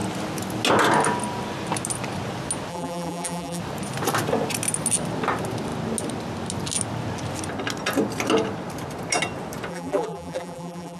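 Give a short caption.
Metal clinks and knocks as a painted steel hitch bracket and its bolts are handled and fitted against a riding mower's frame.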